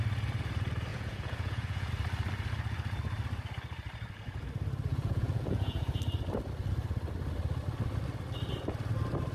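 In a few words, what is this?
motorbike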